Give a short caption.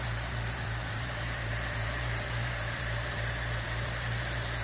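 Engine-driven high-pressure water blasting machine running steadily: a continuous engine hum under the hiss of water jets blasting the pavement from the blasting head.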